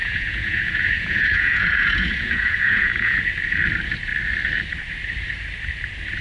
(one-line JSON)
{"title": "Alausai, Lithuania, reeds underwater", "date": "2021-08-09 14:45:00", "description": "Hydrophone unwater between the reeds", "latitude": "55.63", "longitude": "25.70", "altitude": "137", "timezone": "Europe/Vilnius"}